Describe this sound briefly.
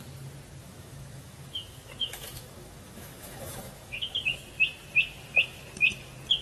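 Ducklings peeping softly.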